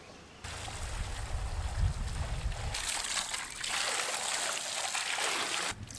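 Water splashing and pouring over a large pot of raw potatoes as they are washed by hand. It starts about half a second in, turns brighter and hissier about halfway through, and cuts off abruptly near the end.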